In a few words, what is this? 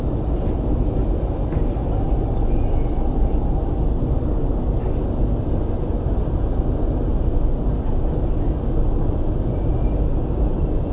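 subway train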